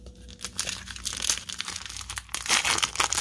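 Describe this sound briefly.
A Panini NASCAR trading card pack's wrapper being torn open and crinkled by hand.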